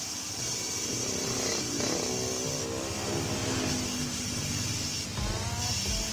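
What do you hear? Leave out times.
Road traffic going by: vehicle engines rising and falling in pitch as they pass.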